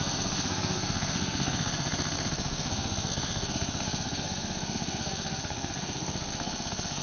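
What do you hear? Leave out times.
Single-cylinder 12 hp Changchai diesel engine of a Dongfeng walk-behind power tiller chugging steadily while its rotary blades churn through flooded paddy mud.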